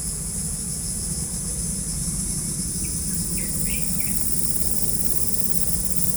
Xizhi, New Taipei City - Nature sounds
Xizhi District, New Taipei City, Taiwan